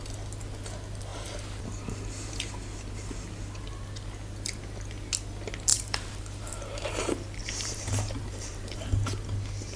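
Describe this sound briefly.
A person chewing and biting food close to the microphone, with short wet mouth clicks scattered throughout, over a steady low hum.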